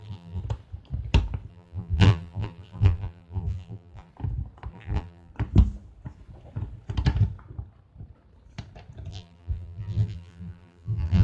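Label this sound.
dog chewing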